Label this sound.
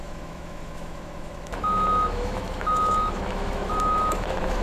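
reversing alarm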